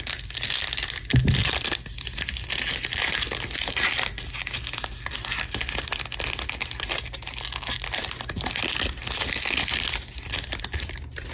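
Plastic wrapper of a 2021 Topps Big League baseball card pack crinkling and tearing as it is ripped open by hand: a dense, continuous run of crackles.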